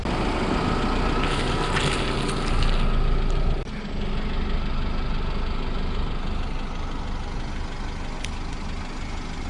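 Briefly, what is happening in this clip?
A car tyre slowly rolls over and crushes plastic-wrapped snack packets, an instant noodle packet and candy packets, several times in turn, each time with a burst of crunching and crackling. Under it the car's engine idles with a steady low hum.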